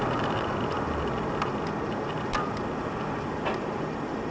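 Steady, loud noise of a vehicle on the move, with three short sharp clicks, the sharpest about two and a half seconds in.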